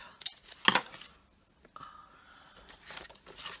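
Stampin' Up! paper trimmer cutting a strip of cardstock, with a sharp snap about a second in, then softer rustling and scraping of card being handled on the trimmer.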